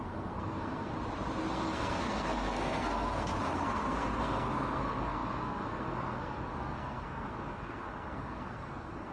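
A road vehicle drives past. Its noise swells to a peak about three and a half seconds in and then fades away, over steady street noise.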